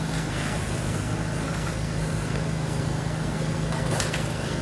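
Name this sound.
shovel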